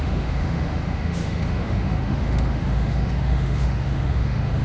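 Subway train rumbling in the station: a loud, steady low rumble with a couple of short hisses.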